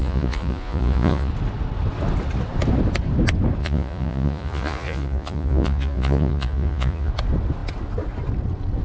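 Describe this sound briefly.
Wind buffeting the camera microphone in a deep, gusting rumble.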